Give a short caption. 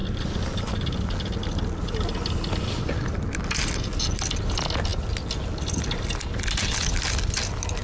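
Spinning reel being handled.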